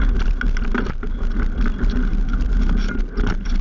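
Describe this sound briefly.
Wind rushing over the camera microphone with the rattle and crunch of a mountain bike riding down a rough, wet gravel trail, with frequent short knocks from the bumps.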